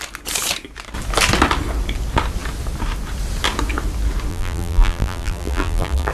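Close-miked chewing and crunching of chocolate-coated Snickers bars: many sharp crackles and clicks, with a low rumble underneath from about a second in.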